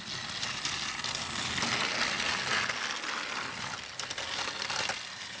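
Clear plastic packaging bag crinkling as it is handled, a crackly rustle with small clicks that stops about four and a half seconds in.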